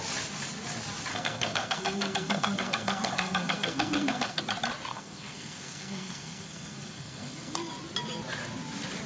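Eggs beaten in a small metal cup, a quick even clicking at about six strokes a second for about three and a half seconds, over the steady sizzle of bitter melon frying on a steel teppanyaki griddle. The clicking stops about four and a half seconds in; the beaten egg then goes onto the hot griddle, which keeps sizzling.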